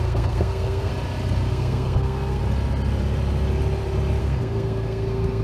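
Honda side-by-side utility vehicle's engine running steadily while driving, heard from the driver's seat, with a steady droning note over the low engine rumble.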